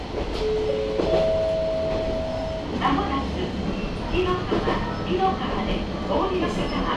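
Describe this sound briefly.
Diesel railcar running over jointed track, its wheels clicking regularly over the rail joints.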